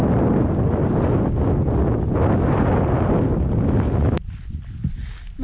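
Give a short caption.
Strong wind rumbling on the handheld camera's microphone.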